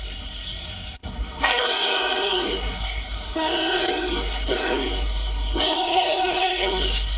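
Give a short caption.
Freight train's diesel locomotive air horn sounding the grade-crossing signal: long, long, short, long, each blast a chord of several notes. Under it.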